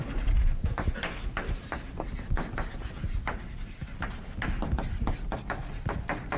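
Chalk writing on a blackboard: irregular sharp taps and short scrapes, a few a second, as words are written out.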